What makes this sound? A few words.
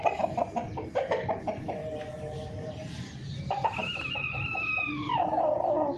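chicken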